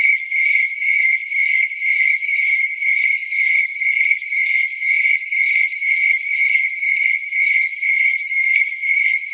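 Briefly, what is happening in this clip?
Crickets chirping: a high, shrill pulsing tone in a steady, even rhythm, with no other sounds.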